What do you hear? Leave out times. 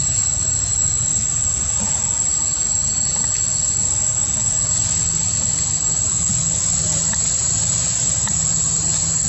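Forest insects trilling steadily on one high, unbroken tone, with a low rumble underneath.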